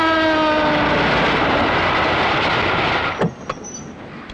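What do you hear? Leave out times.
Train horn sounding one long note that sags slightly in pitch as it ends, over the rumble of a passing train.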